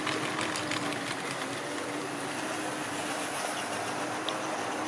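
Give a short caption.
Tri-ang model train running past on the track: the locomotive's electric motor giving a steady hum, with the coaches and wagons rattling and clicking over the rail joints.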